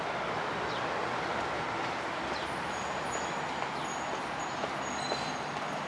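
Steady road traffic noise from the surrounding city, an even hum without distinct events. A few faint, short high-pitched squeaks come through in the middle.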